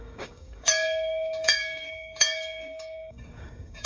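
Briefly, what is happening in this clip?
Hanging brass temple bell rung by hand.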